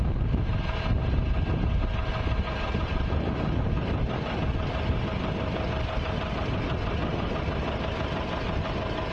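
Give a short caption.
An engine idling steadily.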